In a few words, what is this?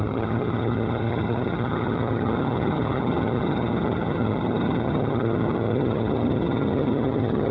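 ATV engine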